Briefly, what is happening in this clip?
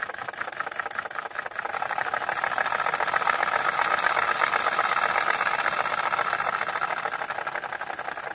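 Roundhouse Lady Anne model steam locomotive running on compressed air with its wheels off the track.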